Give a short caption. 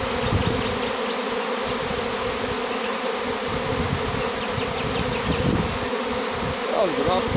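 Honeybee swarm buzzing: the steady, dense hum of many bees flying around the cluster.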